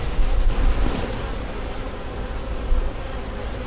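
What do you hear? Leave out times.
Honeybees buzzing around their hive, a steady hum.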